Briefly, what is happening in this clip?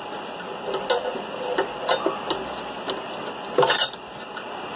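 Irregular plastic clicks and knocks from a stock truck fog light housing and its plastic bracket being handled while the mounting clips are pressed and pried free.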